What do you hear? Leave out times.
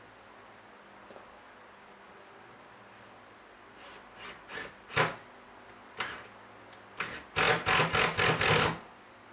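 Cordless driver driving a screw through the back of a base cabinet into a wall stud.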